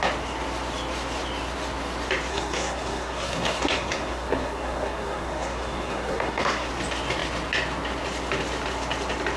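A whisk beating a liquid marinade in a mixing bowl: irregular clicks and scrapes of the whisk against the bowl.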